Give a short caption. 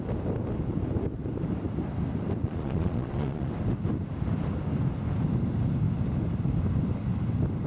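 Wind buffeting the microphone over the steady rush of ocean surf breaking on a sandy beach.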